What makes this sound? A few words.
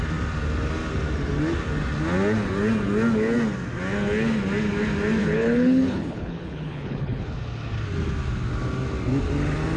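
snowmobile engine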